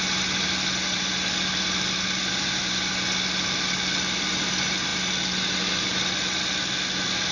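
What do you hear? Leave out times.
P-51D Mustang's Packard Merlin V-12 engine running steadily in flight, heard with heavy wind rush over the airframe, during a banking descent on the approach to landing. The drone holds an even level throughout, with no change in engine note.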